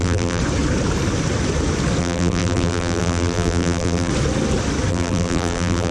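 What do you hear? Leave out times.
Mountain stream running steadily over rocks and small cascades.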